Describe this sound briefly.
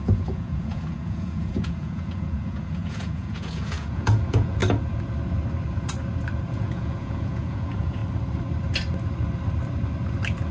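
A steady low rumble, like a running vehicle engine.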